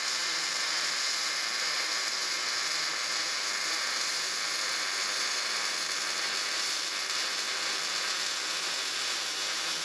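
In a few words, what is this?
MIG welder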